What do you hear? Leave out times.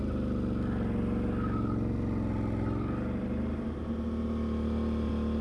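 Can-Am Outlander XMR 850 ATV's V-twin engine running as it rides at a steady pace.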